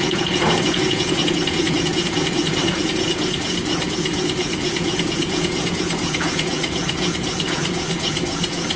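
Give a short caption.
Home-made rocking-beam model steam engine running on compressed air.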